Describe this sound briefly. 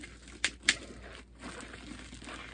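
Thin plastic bag crinkling and rustling as it is pulled and worked by hand out of a gourd's opening, with a few scattered sharp crackles.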